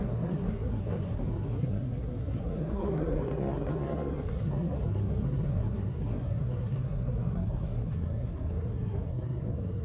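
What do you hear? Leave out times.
Motorcycle engine running while riding, with wind rushing over the microphone; the engine note rises and falls several times as the bike speeds up and eases off.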